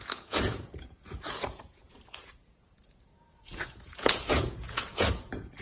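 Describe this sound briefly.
Thick slime mixed with clay being kneaded, squeezed and pulled by hand in a glass bowl: dense runs of crackling, popping clicks from air pockets and the stretching mass, broken by a few short pauses.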